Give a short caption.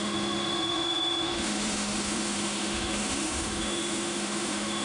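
Electric pressure washer running steadily, its spray hissing out from under a Sun Joe rotary surface cleaner pressed onto concrete.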